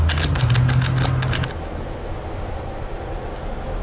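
Handling noise on a handheld camera's microphone: a quick run of clicks and knocks over a low hum for about a second and a half, then a steady low room noise.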